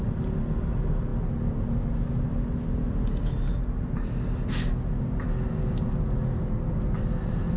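Road and engine noise inside the cabin of a moving car at around 50–60 km/h: a steady low rumble with a faint hum.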